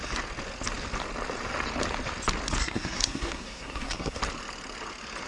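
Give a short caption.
Full-suspension mountain bike (2021 Giant Reign Advanced Pro 29) riding down a rough dirt trail, heard close up from a chest-mounted camera: continuous tyre noise over dirt, roots and rock, with frequent clattering knocks and rattles from the bike over bumps and wind on the microphone.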